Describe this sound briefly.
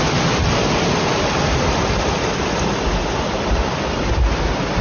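A small mountain creek cascading over rocks, a steady rushing of water.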